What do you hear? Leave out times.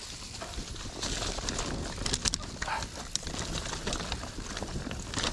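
Mountain bike descending a loose dirt trail: a steady low rumble of tyres over the ground.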